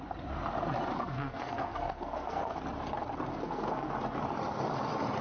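A small SUV moving slowly across a gravel yard: a steady crunching of tyres on loose stones over a low engine hum, ending abruptly.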